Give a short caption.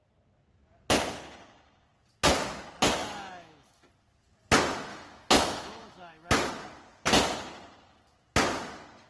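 Gunshots on an indoor firing range: a long irregular string of sharp cracks, about two dozen in all.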